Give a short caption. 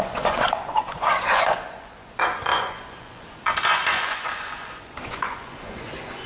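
Hand assembly of a 3D printer: small metal parts and tools clinking and tapping at irregular intervals, with short stretches of rustling from the parts bags and packaging.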